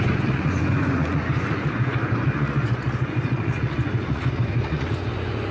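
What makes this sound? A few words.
vehicle engine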